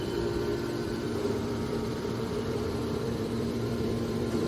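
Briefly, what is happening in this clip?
Hydraulic scrap-metal baler running: its electric motor and hydraulic pump give a steady hum that swells louder a few times under load.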